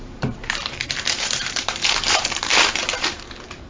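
Foil wrapper of a Panini Contenders Draft football card pack crinkling and tearing as it is ripped open by hand, loudest near the end of about three seconds of rustling.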